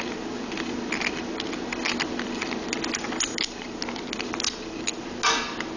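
Small plastic and metal clicks and taps as the parts of a Galaxy Pegasus Beyblade spinning top are handled and fitted together by hand. They come irregularly, the loudest about five and a half seconds in, over a faint steady hum.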